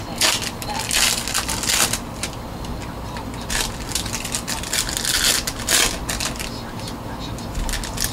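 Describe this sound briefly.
Trading-card pack wrappers being torn open and crinkled, with cards flipped and tapped into stacks: repeated short rustling bursts.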